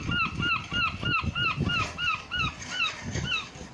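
Gull calling: a rapid run of short, arched, repeated calls, about four a second, that fades out near the end.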